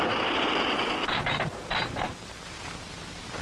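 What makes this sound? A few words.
rifle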